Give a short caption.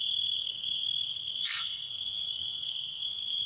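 Crickets trilling steadily in the night, a high, even, pulsing chirr. A few short, faint sharp sounds stand out over it.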